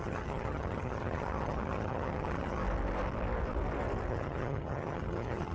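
Motorcycle engine running at a steady cruising speed under a continuous rush of riding noise, recorded on the moving bike.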